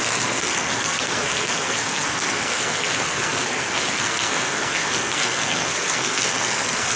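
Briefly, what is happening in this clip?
Heavy rain pouring onto wet paving, a steady hiss of falling water.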